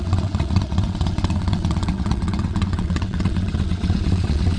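Triton motorcycle's Triumph parallel-twin engine idling steadily through open-chamber mufflers, warmed up with the chokes off after a cold start.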